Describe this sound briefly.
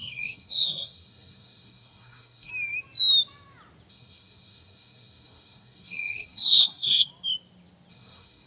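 Male oriental magpie-robin calling.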